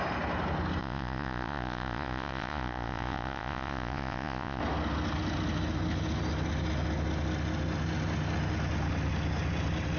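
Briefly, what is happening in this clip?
Canadian Pacific diesel freight locomotive approaching and passing beneath.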